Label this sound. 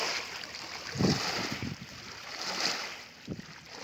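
waves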